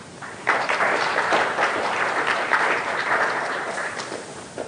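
Audience applauding, a dense patter of many hands starting about a second in and dying away over the last second or so.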